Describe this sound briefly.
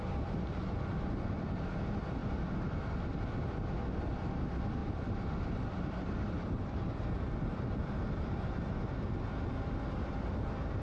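Adventure motorcycle cruising steadily on a dirt road: the engine's even hum sits under a constant rush of wind and road noise.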